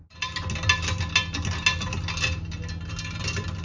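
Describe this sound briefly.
Ice cubes clinking against the sides of a pitcher as the drink is stirred with a silicone spatula.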